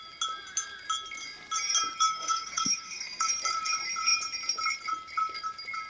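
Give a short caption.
A flock of sheep on the move, bells ringing and jingling almost throughout, with sheep bleating.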